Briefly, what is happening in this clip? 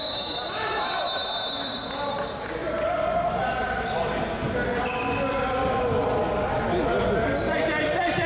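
Basketball game sounds in a gym: a ball bouncing on the court amid players' voices, echoing in the large hall.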